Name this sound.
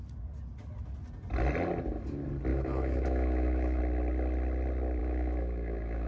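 car engine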